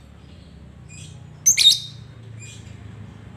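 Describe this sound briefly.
Fischer's lovebird calling: a few sharp single chirps.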